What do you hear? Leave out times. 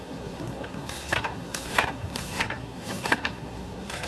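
Pages of a thick paper notebook being flipped by hand.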